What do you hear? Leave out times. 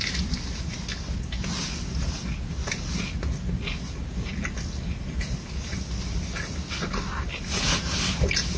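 A person biting into and chewing a mouthful of sub sandwich: faint, irregular soft crunches and wet mouth clicks over a low steady hum.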